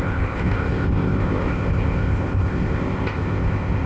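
A freight train of covered hopper wagons rolling along the track and away, a steady low rumble of steel wheels on rail.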